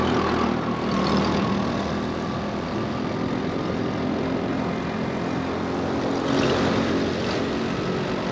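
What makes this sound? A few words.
go-kart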